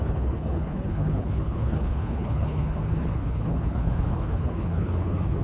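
Street traffic: a steady low rumble of passing road vehicles.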